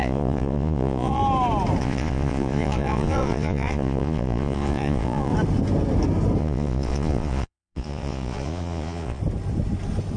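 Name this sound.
boat engine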